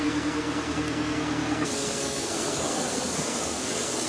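Turbocharged LS-VTEC Honda Civic four-cylinder idling with a steady hum. About two seconds in it gives way to a loud, steady hiss of car-wash water spray over a soaped-up car, which stops suddenly near the end.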